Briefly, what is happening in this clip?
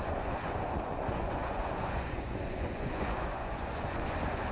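Motorcycle at road speed heard through the bike-mounted camera's microphone: loud, steady wind rush buffeting the mic over engine and tyre noise.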